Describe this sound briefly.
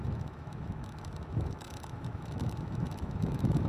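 Wind buffeting the microphone of a moving motorbike, over the low rumble of the bike and road traffic.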